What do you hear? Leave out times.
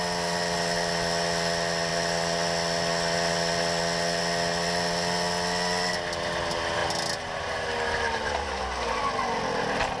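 Puch Maxi Newport moped's two-stroke engine running at speed through a Proma GP expansion-chamber exhaust.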